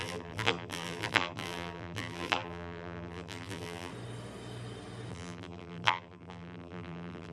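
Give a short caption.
Metal spatulas scraping and clinking on the frozen steel plate of a rolled ice cream pan, in two clusters of quick sharp scrapes with a single one in between, over a steady low hum.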